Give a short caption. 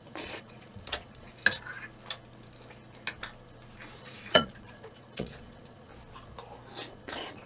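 Metal spoon clinking and scraping against a bowl, rice being mixed into leftover cheonggukjang (fermented soybean stew) broth.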